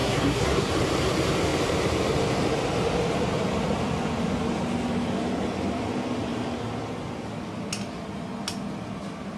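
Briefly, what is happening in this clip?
Minneapolis Blower Door fan, fitted with its B flow ring, running steadily and depressurizing the house for a blower door test: a loud, even rush of air with a low hum.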